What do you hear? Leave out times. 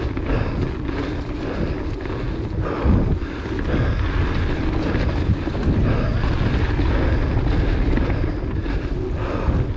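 Wind rushing over the action camera's microphone on a fast mountain-bike descent, with the tyres rolling over a dirt trail and the hardtail's frame and chain rattling at every bump.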